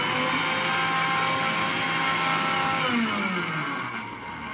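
Electric kitchen mixer grinder running with its steel jar, grinding black and yellow mustard seeds: a loud, steady motor whine over grinding noise. About three seconds in the pitch drops as the motor slows, and the sound eases off toward the end.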